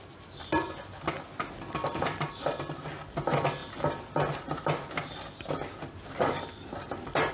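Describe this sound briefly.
Stainless-steel sieve shaken and tapped against a steel vessel while sifting ground cashew powder: irregular metal knocks and scraping in uneven clusters.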